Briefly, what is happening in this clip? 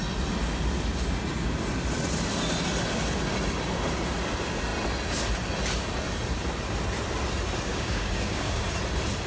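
Freight train moving in the yard: a steady low rumble of locomotive and rolling cars.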